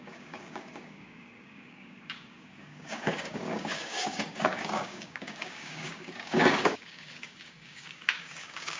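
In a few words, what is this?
plastic bag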